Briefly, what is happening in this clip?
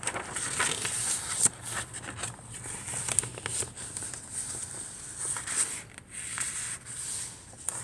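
Paper pages and cards of a handmade junk journal rustling and crinkling as they are handled and turned, in short, irregular bursts.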